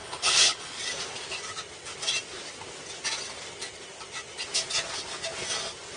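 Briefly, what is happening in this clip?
Scattered light knocks, clicks and scrapes of wooden clamp heads and a 20x40 mm steel rectangular tube being handled, the heads slid along and fitted onto the steel bar.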